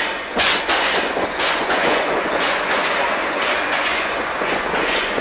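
Railway ballast tamping machine at work: a loud, dense mechanical clatter broken by sharp irregular knocks, several a second.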